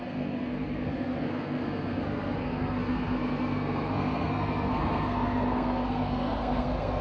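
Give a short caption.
Class 91 electric locomotive running into the platform, a steady electric hum growing louder as it approaches.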